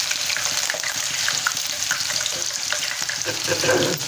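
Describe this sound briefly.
Sliced onion frying in a kadhai of hot oil.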